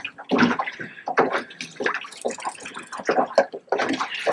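Water lapping and slapping against a boat hull in irregular splashes.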